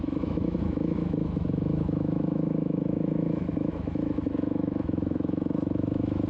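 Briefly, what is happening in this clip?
A vehicle engine running steadily, its pitch rising and falling now and then as the revs change.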